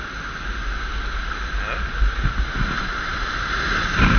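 Sea surf breaking and washing over shoreline rocks, with wind rumbling steadily on the microphone; a short louder rush comes near the end.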